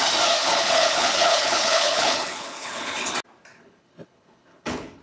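Freshly rebuilt 350 small-block Chevy V8 being cranked over in a start attempt, loud and steady, fading over its last second before cutting off abruptly about three and a half seconds in; the engine will not keep running. A single clunk follows about five seconds in.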